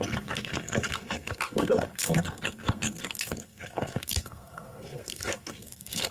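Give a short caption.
Close-miked chewing of raw horse mackerel sashimi: a steady stream of small, irregular mouth clicks and smacks.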